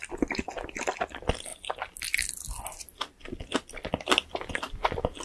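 Close-miked mouth sounds of someone eating a cream-topped doughnut: quick wet chewing smacks and clicks with soft crunches, and one louder crunchy noise about two seconds in.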